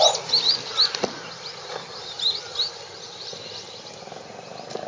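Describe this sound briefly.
Outdoor dusk ambience: small birds chirping in short, quick notes over a steady distant background hum.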